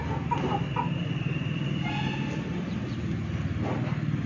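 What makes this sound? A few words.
chicken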